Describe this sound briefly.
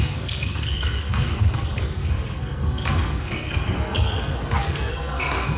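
Badminton rallies: rackets striking shuttlecocks with sharp, irregular hits, mixed with short shoe squeaks on the wooden court floor, echoing in a large sports hall over a steady low rumble.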